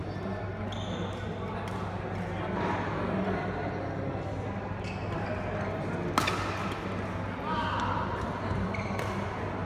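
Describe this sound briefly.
Badminton rackets striking a shuttlecock in a doubles rally: sharp hits at irregular intervals, over background chatter in a large hall.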